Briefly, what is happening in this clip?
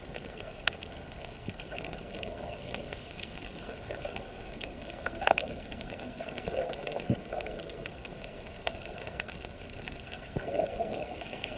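Underwater ambience heard through a submerged camera.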